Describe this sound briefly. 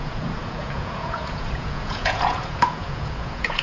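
Homemade star apple punch being scooped from a metal pot with a small dipper and poured into plastic cups, splashing and dripping. Irregular knocks and clicks of the dipper against the pot and cups run through it.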